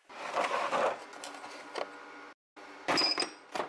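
Steel sockets and tools clinking and rattling in a plastic socket-set case as a spark plug socket is picked out. There is a few sharp clinks with a short metallic ring in the second half, after a brief break in the sound.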